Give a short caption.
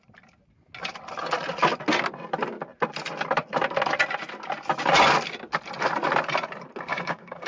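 Linked belt of machine-gun cartridges rattling and clinking against a metal ammunition box as it is laid in, a near-continuous metallic clatter with a few sharper clacks.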